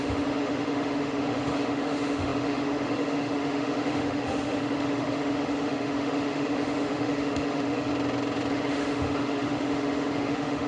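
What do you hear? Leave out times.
Steady machine hum: one constant low drone with fainter higher tones above it, unchanging in level.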